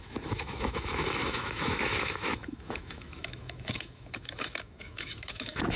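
A run of handling sounds: a knock, then rustling, then a quick series of sharp clicks and dull knocks, over a faint steady high-pitched tone.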